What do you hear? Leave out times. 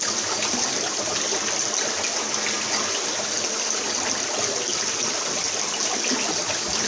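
Steady running and trickling of river water, an even wash of sound with no break.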